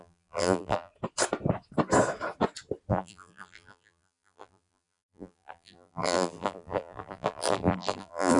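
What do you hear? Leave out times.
Noodles being slurped and chewed close to the microphone, in repeated bursts with short pauses between them.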